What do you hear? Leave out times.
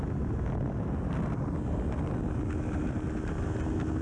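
Kawasaki Ninja 400 parallel-twin with an aftermarket full exhaust, riding at speed on track, heard through heavy wind buffeting on the microphone.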